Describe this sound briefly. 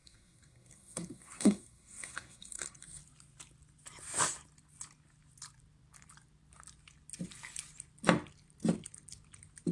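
Shiba Inu eating soft meat chunks from a ceramic bowl.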